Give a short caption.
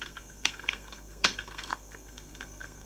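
Computer keyboard typing: irregular key clicks in short bursts, with brief pauses between them.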